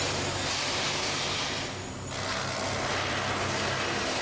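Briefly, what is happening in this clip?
A motor vehicle engine running with a steady low hum under a loud rushing hiss.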